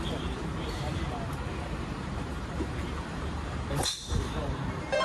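Golf driver striking a teed ball: one sharp crack about four seconds in, with a fainter crack near the start, over a steady driving-range background murmur.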